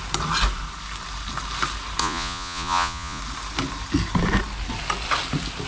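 Lamb pieces sizzling in a frying pan while a utensil stirs them, scraping and clicking irregularly against the pan.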